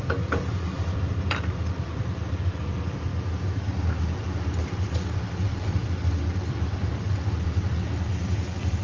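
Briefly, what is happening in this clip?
A steady low mechanical hum in a kitchen.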